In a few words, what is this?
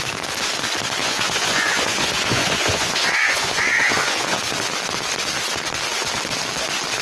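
rain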